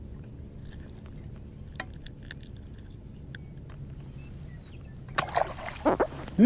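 A few loud splashes and sloshes of water about five and a half to six and a half seconds in, as a small largemouth bass goes back into the lake, over a steady low rumble.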